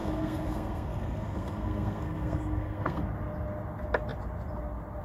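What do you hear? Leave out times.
Low rumble with a humming tone that slowly fades, and a few sharp clicks from hands working at a car's plastic undertray.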